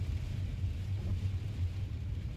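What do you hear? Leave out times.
Heavy rain and gusting wind on a car driving through a storm, heard from inside the cabin: a steady low rumble under a hiss of rain on the windscreen.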